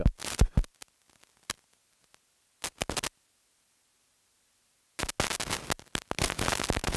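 A few sharp knocks in the first second and a couple more about three seconds in, then dense scratchy rustling from about five seconds in.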